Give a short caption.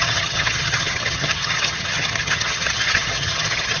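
Steady rush of running water, an even hiss with no rhythm or pauses.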